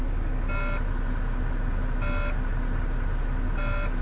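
Heavy truck's diesel engine idling just after start-up, with a warning chime beeping three times, about every one and a half seconds: the low air pressure alarm, sounding while the air brake system builds up pressure.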